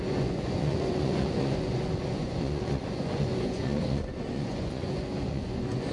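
Cabin noise inside an Airbus A320-232 taxiing: a steady rush of engine and air-conditioning noise with a steady hum through it, and a single sharp click near the end.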